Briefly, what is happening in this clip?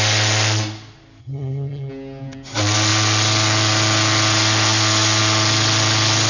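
SS Shieldhall's steam fog horn blowing a long, loud blast, a low note with a hiss of steam, sounded in salute to a departing ship.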